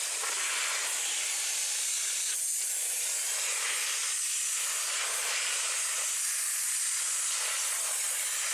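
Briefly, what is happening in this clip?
High-pressure washer jet spraying at close range into a cardboard juice carton, cutting it apart.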